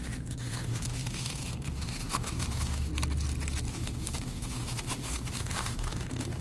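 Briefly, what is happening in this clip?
Aluminium foil crinkling and crackling as it is peeled away by hand from a small plastic toy car.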